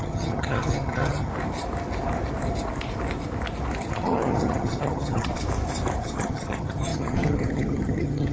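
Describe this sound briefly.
Cat eating tuna off a plate, close up.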